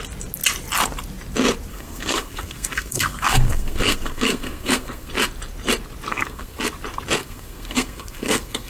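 Close-miked chewing of crisp raw cucumber: a steady run of wet crunches, about two to three a second, with one louder crunch about three and a half seconds in.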